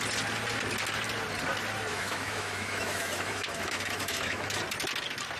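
Open safari vehicle driving off-road through dry bush, crushing and snapping dead branches and twigs with many sharp cracks over a steady low engine hum that fades about four and a half seconds in.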